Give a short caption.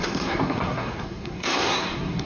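Hand tools and metal parts clicking and knocking during work on an engine.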